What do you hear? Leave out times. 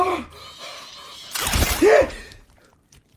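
A man's frightened gasping cries, three short rising-and-falling yelps, over mechanical clicking and a low rumble as the robotic weapon in his forearm folds away.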